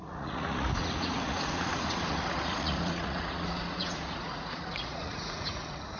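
A steady low engine hum, like a vehicle idling, fades in with outdoor background noise, with a single thump about half a second in and scattered short high chirps.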